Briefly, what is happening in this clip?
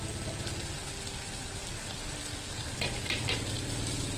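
Strips of meat sizzling steadily on an electric grill pan while being turned with wooden chopsticks.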